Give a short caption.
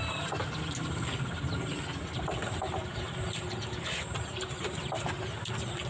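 A rooster crowing.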